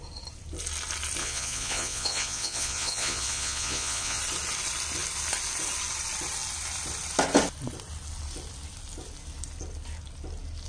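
Hot tempering oil with fried shallots, curry leaves and dried red chillies poured onto a curd-based curry, sizzling loudly from about half a second in. A sharp knock comes about seven and a half seconds in, after which a fainter sizzle remains.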